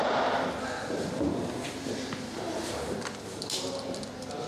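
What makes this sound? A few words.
footsteps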